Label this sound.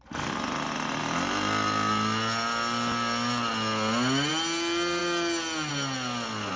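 model engine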